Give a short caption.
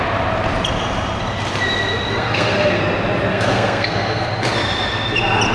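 Badminton play in a large hall.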